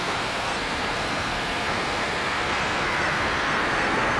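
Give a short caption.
A high-power rocket's motor firing and air rushing past its onboard camera as the rocket climbs: a loud, steady rushing noise throughout.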